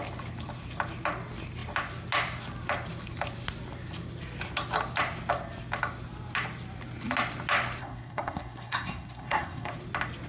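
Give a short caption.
Screws being turned into a Razor E300 scooter deck with a hand screwdriver.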